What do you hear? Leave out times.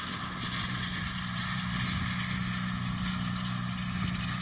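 Tractor diesel engine running steadily as it pulls a mounted seed drill through tilled soil.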